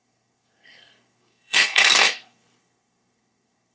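Silence broken about one and a half seconds in by one sharp click, followed at once by a brief rattling clatter lasting about half a second.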